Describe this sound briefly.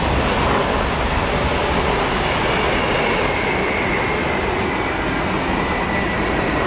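Heavy dump trucks driving past, with engine rumble and tyre noise mixed into steady traffic noise.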